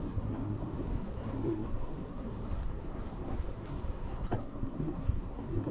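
Wind rushing over the microphone and tyre rumble from a Ride1Up Cafe Cruiser e-bike riding on a paved path. A couple of short falling tones come through twice, and there is a click about four and a half seconds in.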